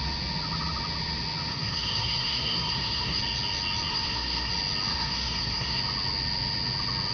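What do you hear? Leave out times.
Insect chorus in wet forest.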